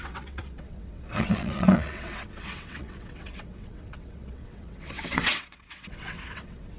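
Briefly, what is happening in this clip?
Kitchen handling noises.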